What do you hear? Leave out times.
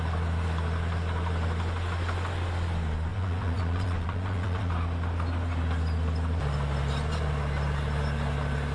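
Komatsu D51PX crawler dozer's diesel engine running steadily at working load.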